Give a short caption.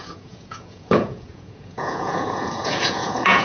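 Onions and diced ham frying in oil in a nonstick pot.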